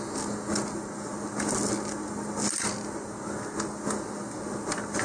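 Handling sounds as fingers pick a small piece of tape off a plastic model rocket nose cone: a few brief clicks and scrapes, the sharpest about two and a half seconds in.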